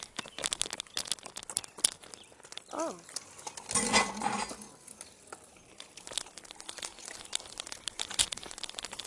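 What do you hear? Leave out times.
Irregular crackling and clicking on a handheld phone's microphone as it is carried along a concrete sidewalk behind a child riding a hoverboard with a kick scooter.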